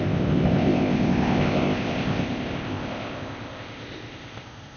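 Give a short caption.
Sea surf breaking and washing up a small sandy cove.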